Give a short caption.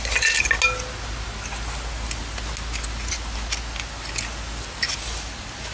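Hollow bamboo tubes and sticks knocking and clinking against each other and against a terracotta pot as they are picked out and fitted together. The clacks come in scattered clusters, some with a short ringing note.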